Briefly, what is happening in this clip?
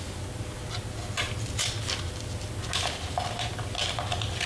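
Pen-style craft knife cutting through layered cardstock: irregular short scratches and sharp clicks as the blade is drawn along the edge.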